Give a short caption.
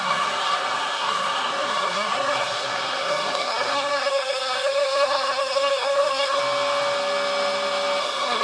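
Homebuilt drawer-slide CNC router carving wood: the router motor runs with a steady whine while the stepper motors hum underneath, their pitch stepping up and down as the bit moves along its path.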